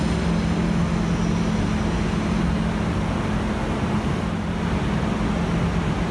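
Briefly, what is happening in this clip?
Steady hum and rushing noise of a stationary TGV EuroDuplex at an underground platform, its auxiliary equipment and ventilation running.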